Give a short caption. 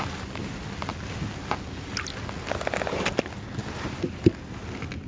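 Close rustling and crunching handling noise, with sharp clicks.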